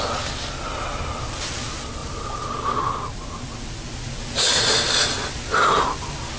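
A man crying with his face pressed into a tissue: muffled wheezing breaths, then two loud sniffs about four and a half and six seconds in.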